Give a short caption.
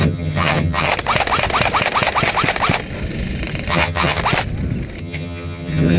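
Airsoft M4-style electric rifle fired in quick single shots.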